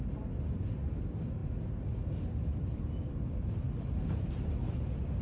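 Steady loud rumble of a train running on rails, heard from inside the car, with a few faint clicks from the wheels.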